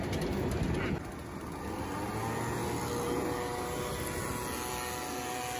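An engine running: a loud low rumble that changes abruptly about half a second in to a steadier, quieter hum with faint steady tones.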